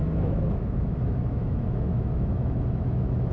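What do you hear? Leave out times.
Mitsubishi Space Star 1.2 MIVEC's three-cylinder engine under hard acceleration, heard from inside the cabin. Its pitch climbs steadily.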